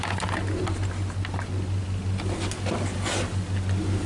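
Scattered light clicks and taps of a handheld camera being handled as its holder walks, over a steady low hum, with a brief rustle about three and a half seconds in.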